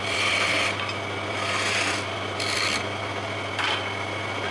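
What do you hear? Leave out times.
Wood lathe turning a wooden spindle while a hand-held chisel cuts it, a rough rasping scrape of shavings coming off in repeated passes over the lathe motor's steady hum.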